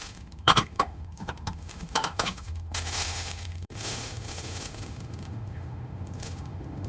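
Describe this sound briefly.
Plastic bag crinkling and rustling as it is handled, with a few sharp knocks from a cooler, pot and metal bowl being moved.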